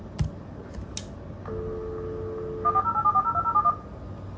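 A few keyboard clicks, then a US Robotics Courier V.Everything 56K modem goes off-hook and plays the line through its speaker: a steady dial tone from the VoIP line for about a second, followed by a quick run of about eleven touch-tone (DTMF) digits as it redials the ISP's number.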